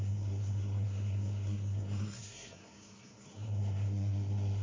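Washing machine's electric motor humming steadily. It stops for about a second near the middle and then starts up again. Near the end, water splashes as a wet cloth is wrung out by hand.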